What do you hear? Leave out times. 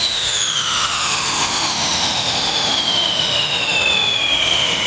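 Jet dragster's turbine engine running with a loud, steady high-pitched whine.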